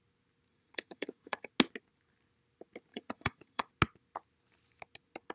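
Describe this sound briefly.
Typing on a computer keyboard: three quick runs of key clicks with short pauses between them.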